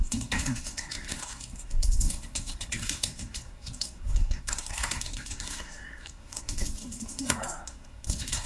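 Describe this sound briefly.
Typing on a computer keyboard: an uneven run of keystroke clicks with short pauses, and a few heavier thumps among them.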